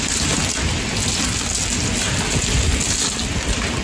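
Old rolled-up sheet flooring being moved across a gritty concrete floor, a steady crackling and rustling.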